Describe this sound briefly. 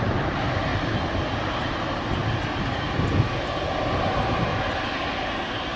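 Boeing 777-300ER's twin GE90 jet engines at taxi power.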